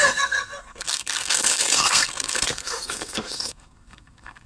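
A woman's short pained cry, then a plastic ice-cream bar wrapper being torn open and crinkled for about two and a half seconds.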